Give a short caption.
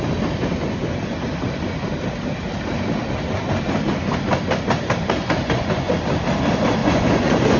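Freight cars of a passing freight train rolling by: a steady rumble of steel wheels on rail.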